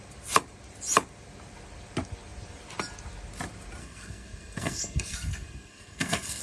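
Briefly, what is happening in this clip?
Cleaver chopping purple yam on a round wooden chopping block: irregular sharp knocks of the blade striking the wood.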